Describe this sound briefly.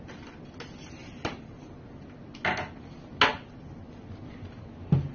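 Aluminium camera tripod being handled and set up: irregular sharp clicks, knocks and clatter from its metal legs and plastic leg locks and brace, a dozen or so.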